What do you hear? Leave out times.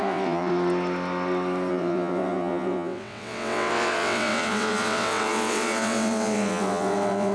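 Lada 2107 rally car's four-cylinder petrol engine run hard on a rally stage, its pitch climbing through each gear and dropping at the shifts. The sound comes in several separate passes that break off abruptly.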